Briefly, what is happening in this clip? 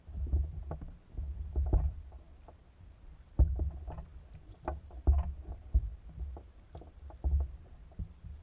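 Water slapping and knocking against a plastic fishing kayak's hull, heard on the boat's own camera mount as an uneven run of low thumps and rumble with scattered sharp knocks.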